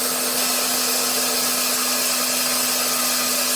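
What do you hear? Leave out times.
Milling machine spindle running steadily with an even motor hum and no cutting, as an edge finder is used to find the work's centre.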